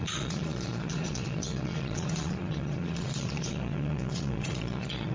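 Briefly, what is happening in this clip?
Fingers peeling the shell off a boiled, sauce-coated shrimp: small wet squishes and clicks.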